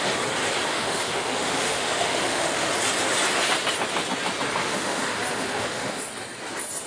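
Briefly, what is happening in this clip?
BNSF double-stack container freight train rolling past close by at speed: a continuous rush of steel wheels on rail with a clickety-clack of wheels over the rail joints.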